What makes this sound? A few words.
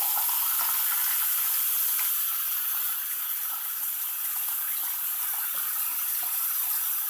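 water faucet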